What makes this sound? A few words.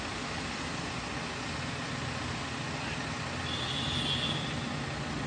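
backhoe loader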